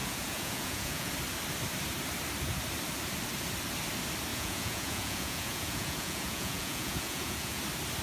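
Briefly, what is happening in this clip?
Waterfall pouring into its rocky plunge pool: a steady, unbroken rush of falling water.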